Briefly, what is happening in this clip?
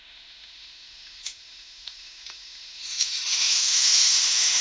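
Shrimp and asparagus frying in oil in a nonstick pan, stirred with a plastic spatula, with a few light clicks of the utensil.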